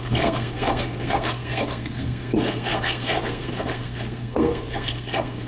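Oil pigment stick rubbed over wet paint on a rigid Encausticbord panel in short, repeated scraping strokes, about two a second. Two sharp knocks come through, a little before the middle and again near the end, the second the louder.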